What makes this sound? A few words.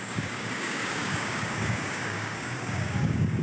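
wind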